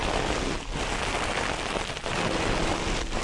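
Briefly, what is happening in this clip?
An ear-cleaning tool scraping and rubbing inside the silicone ear of a binaural microphone, close and crackly, with many small clicks.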